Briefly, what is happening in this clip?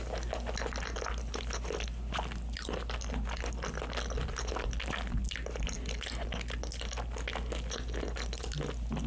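Close-miked chewing and slurping of cream pasta noodles.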